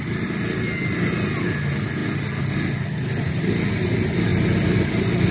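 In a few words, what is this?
quad bike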